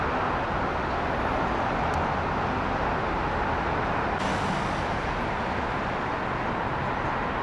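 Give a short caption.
Steady city street traffic noise: a continuous hum of vehicles running on the surrounding roads, with no single event standing out.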